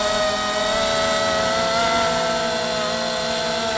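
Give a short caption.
FPV quadcopter's electric motors and propellers whining continuously, the pitch rising and falling as the throttle changes.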